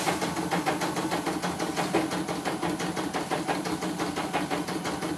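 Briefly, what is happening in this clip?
CNY E900 embroidery machine stitching in a test run after repair, its needle mechanism ticking in a fast, even rhythm over a steady motor hum. It is running smoothly, without skipping stitches.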